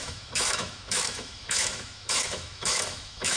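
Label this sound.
ratchet wrench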